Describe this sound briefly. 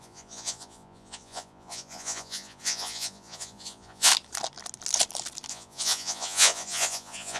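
Plastic wrap crinkling and tearing as a sealed trading card box is unwrapped and opened.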